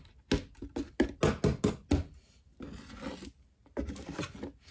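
Metal wire whisk clacking against the sides of a plastic bowl, about eight quick knocks in the first two seconds, then softer swishing as it beats a foamy soap-and-water mixture to dissolve the soap.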